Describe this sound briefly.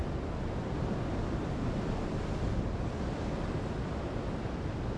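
Steady wash of North Sea surf breaking on a rocky shore, with wind rumbling on the microphone.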